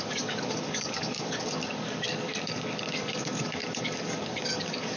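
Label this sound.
motor parts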